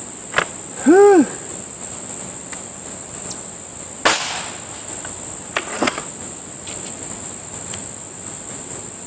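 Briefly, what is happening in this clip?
A Beeman RS2 .22 spring-piston break-barrel air rifle.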